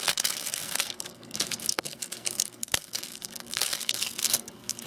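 Plastic wrapping crinkling as a DVD case is handled, with a few sharp clicks about two and three seconds in.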